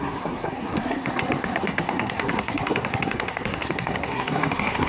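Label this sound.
boat engine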